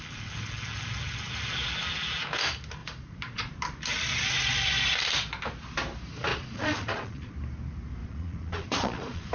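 Cordless drill spinning spark plugs into the engine with a socket extension, in two runs that grow louder and each end in a sharp click as the plug seats. Lighter clicks and taps follow from handling the tool.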